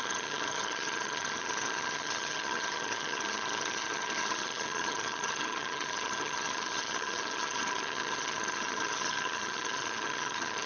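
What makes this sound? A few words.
film projector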